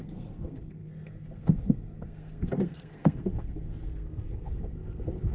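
Water slapping and sloshing against the side of a fibreglass panga hull over a steady low hum, with a few sharp knocks on the boat about one and a half and two and a half seconds in.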